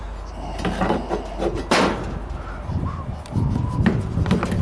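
Steel angle iron being handled and pushed into place against a hard plastic container: a series of knocks and clicks with scraping and rubbing between them. The loudest knock comes about one and a half seconds in.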